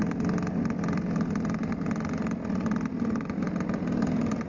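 An engine running steadily, with rapid, even pulsing.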